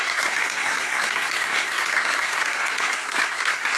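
Theatre audience applauding steadily, many hands clapping together.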